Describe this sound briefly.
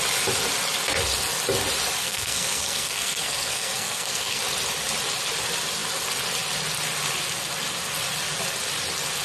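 Chicken and mushroom pieces sizzling in sauce in a nonstick frying pan while being stirred with a metal spoon. A steady sizzle runs throughout.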